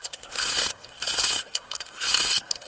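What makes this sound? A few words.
hand saw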